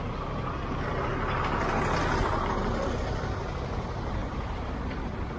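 A road vehicle passing, its noise swelling to a peak about two seconds in and then fading, over a steady low rumble.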